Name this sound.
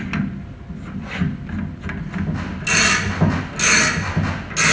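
ratchet wrench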